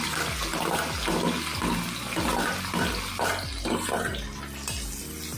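Chopped onions sizzling as they slide into hot oil in a wok, with a metal slotted spatula scraping and knocking against a steel plate and the pan about twice a second. The strokes thin out near the end while the frying hiss goes on.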